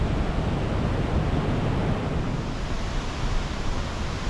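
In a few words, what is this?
rushing noise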